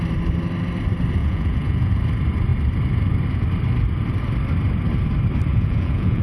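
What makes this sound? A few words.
car engine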